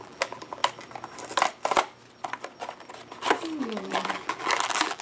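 Small paperboard blind box being pulled open by hand: a run of sharp clicks and snaps as the tucked flaps come free, then rustling and crinkling of the packaging inside. A short vocal sound that falls in pitch comes about three and a half seconds in.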